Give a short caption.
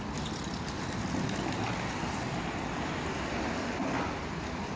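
Skateboard rolling on asphalt amid steady street noise. There are a few sharp clacks.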